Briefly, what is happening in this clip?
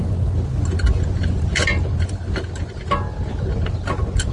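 Irregular small metallic clicks and ticks from a hand-turned brake caliper piston compressor as it is worked against the front brake caliper to push the piston back in.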